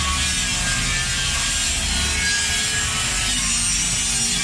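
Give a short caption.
Handheld electric circular saw cutting through a plywood sheet.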